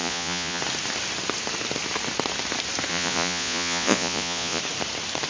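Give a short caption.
Heavy rain pouring steadily onto trees, leaves and waterlogged ground, a dense, even patter of drops.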